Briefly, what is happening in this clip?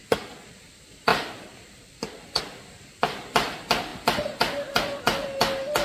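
Hammer driving nails into the wood of a rabbit cage.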